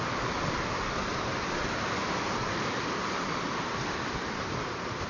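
Snowmelt mountain stream rushing, a steady hiss of running water that cuts off suddenly at the very end.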